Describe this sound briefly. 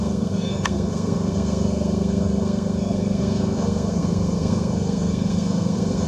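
A motor running steadily, a low hum with several held tones.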